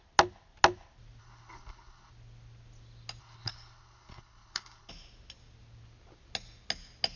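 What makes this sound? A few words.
wooden mallet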